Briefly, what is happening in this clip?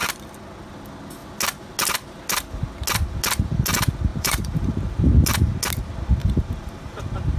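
ARMY G36C gas blowback airsoft rifle firing single shots.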